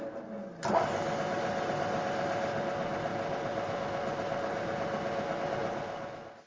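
Milling machine spindle running with a drill cutting into a metal workpiece: a steady whine over a noisy hum. At the start a tone falls in pitch and ends in a sharp click about a second in; the steady sound fades out near the end.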